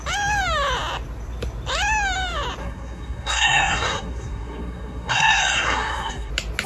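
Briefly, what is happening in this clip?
A 13-day-old black kitten, about 210 g, mewing repeatedly.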